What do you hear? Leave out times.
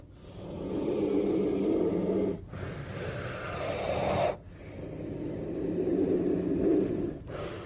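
Snake hissing.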